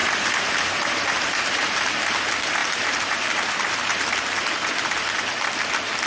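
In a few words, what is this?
applause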